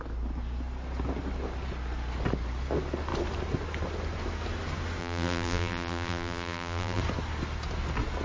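Jeep engine running steadily at low revs while crawling over an off-road obstacle, with rocks and gravel crackling and popping under the tyres throughout, and some wind noise on the microphone.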